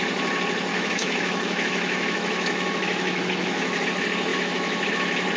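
Kubota RTV X1100C utility vehicle's three-cylinder diesel engine idling steadily and very smoothly, heard from inside the cab.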